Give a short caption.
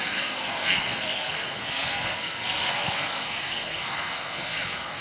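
Boeing 737-300 airliner's CFM56-3 turbofan engines running at taxi power as it taxis past.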